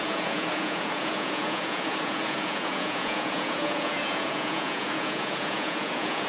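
Steady rush of flowing water: an even, unbroken hiss.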